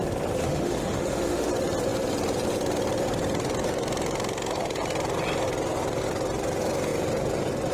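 Mini bike's small engine running steadily while riding up a rocky dirt trail.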